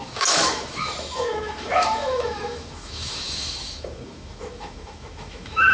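Dog whining in short, high notes that slide down in pitch, in two spells: one about half a second in and another near the end. A single sharp knock about half a second in is the loudest sound.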